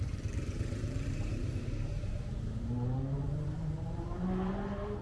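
A motor vehicle's engine accelerating, its pitch rising through the second half, over a steady low rumble of street traffic.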